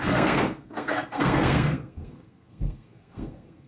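A kitchen drawer sliding open and then shut as a fork is fetched, two scraping slides with a click between them, followed by a few light knocks.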